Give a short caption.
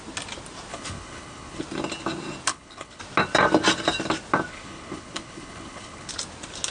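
Rummaging: scattered light clicks and rustles of small things being handled.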